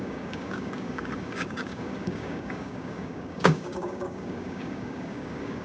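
Hands peeling the crisp outer layers off a fennel bulb: a few faint snaps, then a single sharp knock on the wooden cutting board about three seconds in, over a steady low hum.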